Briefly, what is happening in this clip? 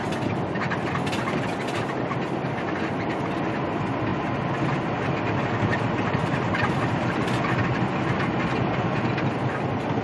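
Steady road drone inside a Peterbilt semi-truck's cab at highway speed: the diesel engine's low hum under tyre noise on wet pavement.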